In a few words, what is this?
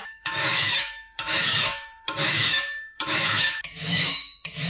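metal file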